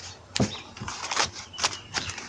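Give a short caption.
A sheet of newspaper crinkling and rustling as it is handled and pressed by hand onto wet spray paint on a canvas. The rustling comes in several long stretches, with a run of sharp crackles later on.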